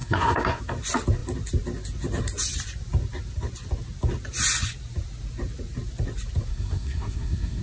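Handwriting on paper: faint, irregular scratching strokes of a pen or pencil as the coin values are written out.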